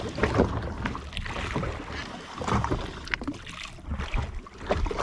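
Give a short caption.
Wind buffeting the camera microphone in uneven low gusts, with waves lapping and slapping against the hull of a drifting jetski.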